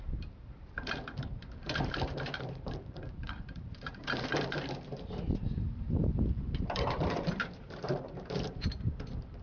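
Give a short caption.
Steel tie-down chains clanking and rattling as they are dragged across the trailer deck and dropped into a steel chain box.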